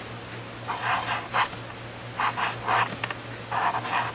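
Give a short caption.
Felt-tip marker writing on lined paper: faint, short scratchy strokes as each letter is drawn, with brief pauses between them.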